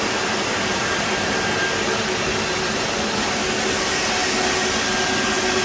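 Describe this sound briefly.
Cooling fans of a rack-mounted Cisco router chassis running steadily: a constant rush of air with a faint steady hum in it.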